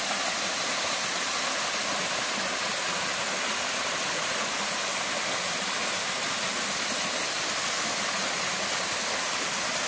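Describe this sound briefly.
Small waterfall spilling down a rock face into a stream pool: a steady rush of falling, splashing water.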